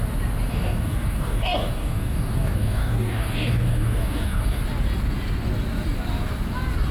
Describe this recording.
Skates field, Many children learn skates, Aircraft flying through